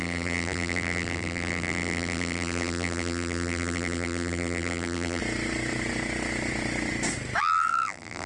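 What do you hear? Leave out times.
ATV engine running steadily as it is ridden, heard from the rider's seat.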